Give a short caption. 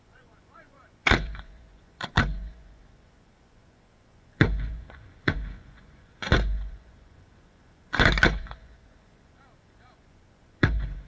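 Aerial fireworks bursting.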